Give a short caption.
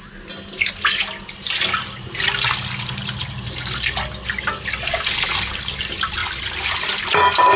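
Tap water running into a plastic bowl in a sink while hands swish and rinse watercress, with steady splashing and sloshing.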